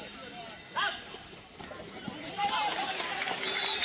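Several voices of kabaddi players and spectators shouting and chattering over one another: a sharp call at the start, a rising shout about a second in, and busier overlapping voices from about two and a half seconds on.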